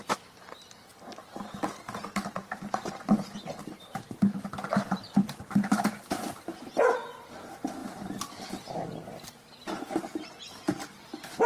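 Dogs playing, with two loud short barks, one about six and a half seconds in and one near the end, amid scattered knocks and scuffles.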